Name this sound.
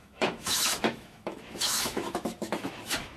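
hand plane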